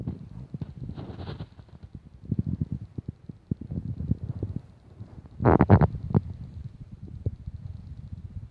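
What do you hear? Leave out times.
Irregular clicks and knocks of plastic Lego pieces and track being handled on a rug, over low rumbling handling noise on the microphone.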